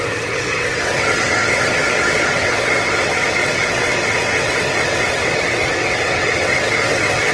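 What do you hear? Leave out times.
Handheld hair dryer blowing steadily as it dries a puppy's fur.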